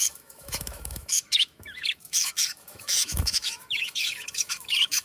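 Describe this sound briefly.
Two budgerigars chattering and warbling.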